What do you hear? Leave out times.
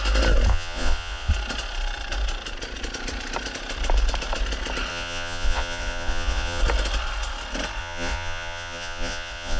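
Enduro dirt bike engine revving in uneven bursts as it climbs over rocks and roots, its pitch rising and falling.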